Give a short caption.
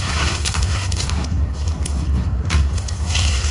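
Crunchy chalk being crunched and crumbled close to the microphone: a crackling, crumbling texture broken by several sharp snaps, over a steady low hum.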